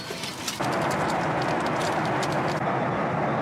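Rain ticking against a parked airliner's window over ground noise; about half a second in, it cuts to the loud, steady rush of a Boeing 737's cabin in cruise.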